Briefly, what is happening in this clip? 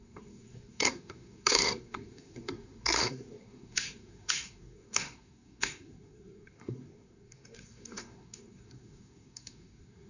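Toggle switches and control sticks of a RadioLink AT9S Pro radio transmitter being flicked and pushed to their limits: an irregular run of sharp clicks, some louder than others.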